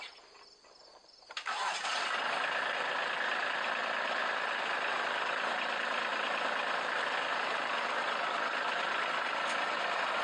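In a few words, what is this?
tractor engine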